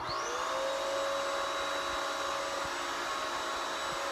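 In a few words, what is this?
vacuum cleaner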